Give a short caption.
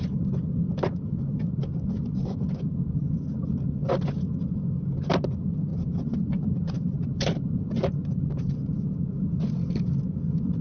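A steady low rumble, with scattered sharp clicks and taps from twigs, fabric and a glue gun being handled on a wooden worktable.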